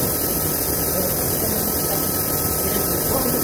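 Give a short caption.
Steady hum and hiss of workshop background noise, with a thin constant tone and no distinct tool strikes.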